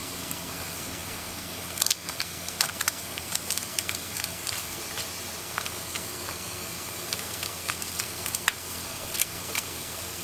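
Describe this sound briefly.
Kitchen scissors cutting through the shell and joints of a cooked king crab, in scattered sharp snips and cracks, with a steady low machine hum underneath.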